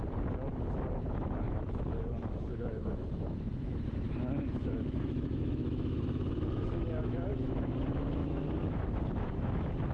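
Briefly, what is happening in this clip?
Heavy wind buffeting and the running motorcycle engine on the road, picked up by the action camera's own built-in microphones rather than the Bluetooth helmet mic, so the wind noise dominates.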